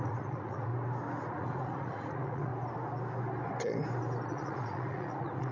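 Steady low hum from an open Dixie Narco 501E soda vending machine, running on mains power while its service menu is being scrolled through. A man says "okay" about three and a half seconds in.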